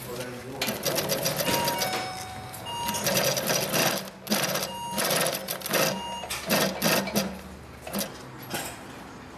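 Industrial feed-off-the-arm double chain stitch sewing machine running in short bursts as it stitches a seam.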